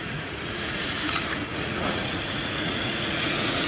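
Electric RC drift car running on asphalt: a hiss of its hard drift tyres sliding over the surface with the whir of its drivetrain, growing steadily louder as the car comes closer.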